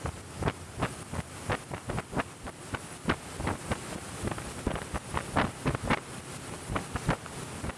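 Wind buffeting the microphone over the rush of water from a boat running at speed, broken by many irregular sharp slaps, about three or four a second.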